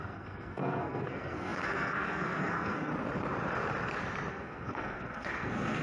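Ice hockey play at the goal crease: a sharp knock of puck or stick about half a second in, then skates scraping the ice with a few more stick and puck clacks.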